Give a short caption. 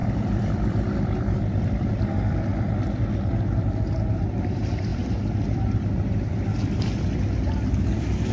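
Steady low drone of a passing river express passenger boat's engines, over a wash of wind on the microphone and moving water.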